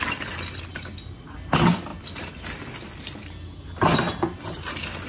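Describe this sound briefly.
Broken ceramic floor tile and concrete rubble being gathered up by a gloved hand.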